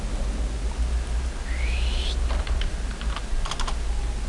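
Computer keyboard and mouse clicks: a few scattered clicks, with a quick cluster of keystrokes near three and a half seconds in, over a steady low hum. A short rising squeak about one and a half seconds in.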